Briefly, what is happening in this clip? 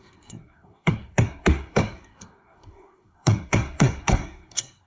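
Hammer blows on a screwdriver set against a removed disc-brake caliper on a wooden workbench: sharp metal knocks in quick bursts of three or four.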